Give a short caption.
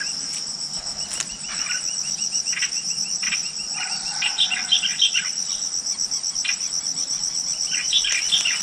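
Insects, crickets by the sound of it, trilling steadily on one high note.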